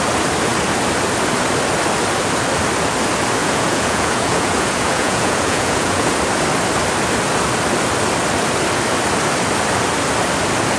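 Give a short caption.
Steady, loud rush of falling water from a waterfall or fast mountain stream, cutting in suddenly and holding unchanged.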